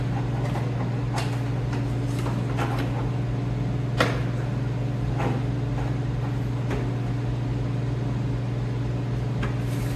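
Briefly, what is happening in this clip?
Scattered clicks and knocks of plastic push pins and fender-flare panels being handled and pressed in.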